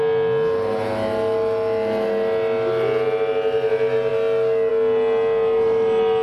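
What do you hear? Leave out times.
Electromagnetic emissions picked up by a hand-held copper-wire loop antenna, heard as a loud, steady electrical tone with a stack of overtones that breaks off briefly a few times.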